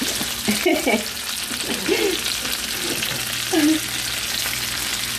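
Oxtail pieces searing in hot oil in a skillet, sizzling steadily.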